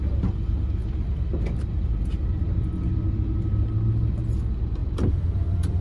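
Car engine idling, heard from inside the cabin as a steady low hum, with a few faint clicks over it.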